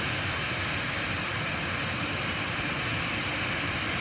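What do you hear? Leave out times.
Boeing 737 airliner's turbofan engines idling with a steady rushing noise and a faint high whine as the parked aircraft waits for its wheels to be chocked.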